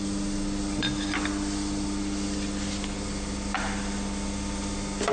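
Busbar punching machine's motor running with a steady hum, while a few light metal clinks and knocks sound as a copper busbar is slid into place against the guides, the sharpest knock near the end.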